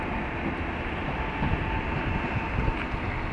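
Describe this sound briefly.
Steady train noise at a railway station.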